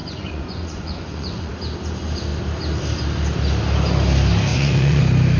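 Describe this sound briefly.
Road vehicles passing one after another.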